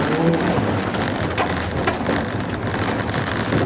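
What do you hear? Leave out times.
Ford Escort diesel van's engine running while its tyres crunch and hiss through snow, heard from inside the cab.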